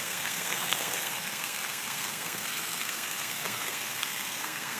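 A steady, even rushing hiss with no pitch to it, and one faint click about a second in.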